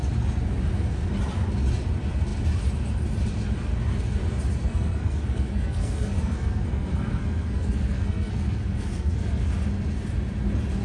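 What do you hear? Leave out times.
Norfolk Southern freight train of covered hopper cars rolling through a grade crossing: a steady low rumble and clatter of steel wheels on the rails.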